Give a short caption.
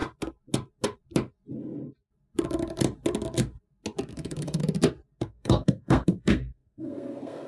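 Small magnetic balls clicking and snapping together in quick bursts, with stretches of scraping as the balls are slid and pressed into place.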